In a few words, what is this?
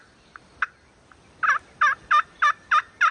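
turkey call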